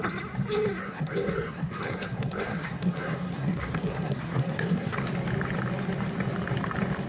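Keurig 2.0 single-cup coffee maker brewing: a steady low hum with a hiss as a thin stream of coffee pours into a mug.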